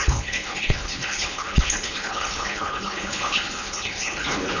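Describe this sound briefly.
A pug and a cat play-wrestling on a wooden floor: a steady soft crackle of scuffling fur, paws and mouthing, with a handful of sharp knocks scattered through.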